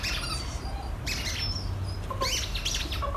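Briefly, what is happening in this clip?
Birds chirping and chattering in several short bursts, over a low steady hum.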